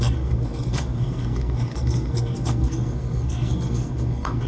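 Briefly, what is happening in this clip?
Scattered light clicks, taps and scrapes of small objects being handled, over a steady low hum.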